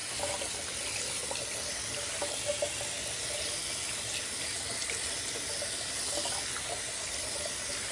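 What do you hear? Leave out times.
Bathroom sink tap running steadily, water splashing into the basin as someone washes at it, with a few small clicks now and then.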